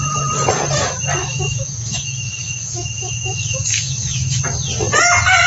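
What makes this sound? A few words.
animal call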